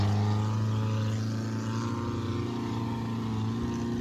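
Off-road vehicle engine running hard under load through mud, one steady drone whose pitch climbs slowly and evenly.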